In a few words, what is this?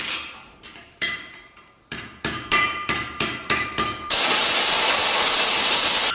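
hammer on anvil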